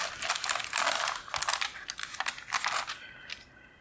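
Parchment paper crinkling and rustling in quick irregular crackles as hands handle it and peel soft dough scraps away from cut crackers, dying away about three seconds in.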